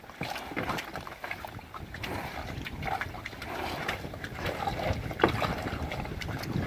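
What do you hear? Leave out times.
Cattle drinking from an automatic ball drinker: water sloshing and slurping, with scattered clicks and knocks.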